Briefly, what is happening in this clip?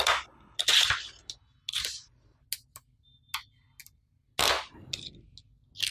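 Small magnetic balls clicking and clattering as they snap together and are pressed into a block by hand: irregular sharp clicks and short rattling clusters with silent gaps between.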